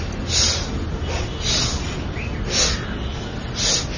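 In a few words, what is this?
breathing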